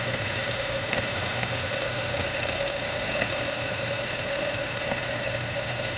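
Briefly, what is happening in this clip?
A thin stream of gasoline squirted from a squeeze bottle, trickling steadily into the liquid pooling on top of a piston in an open cylinder bore, filling the cylinder for a gasoline leak-down test of the rings.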